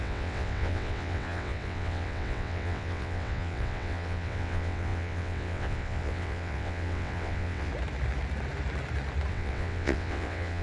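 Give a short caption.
Light rain falling on a lake's surface, an even hiss, with a steady low rumble underneath.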